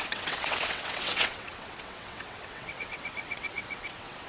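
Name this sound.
packaging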